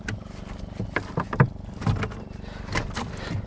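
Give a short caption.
Irregular short knocks, clicks and cloth rustling as a caught fish is held in a sack and worked on against the wooden hull of a dugout boat, over a steady low hum.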